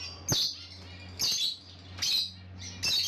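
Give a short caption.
Lovebirds calling: a rapid, irregular run of short, high-pitched chirps and screeches with brief pauses between bursts.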